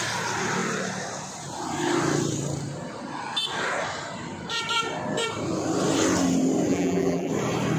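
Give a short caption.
Road traffic passing, its noise swelling and fading.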